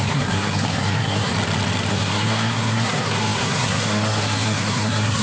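Bigfoot monster truck engines running steadily at low speed, a deep, even engine sound with no hard revving.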